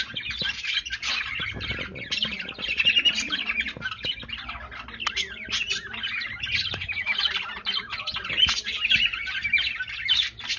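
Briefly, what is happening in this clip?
Budgerigars chattering and warbling without a break, dotted with many short, sharp chirps and squawks.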